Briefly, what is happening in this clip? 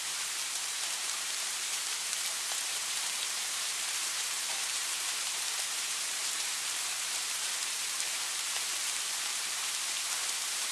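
Steady rain falling: an even, unbroken hiss with a few sharper drop ticks here and there.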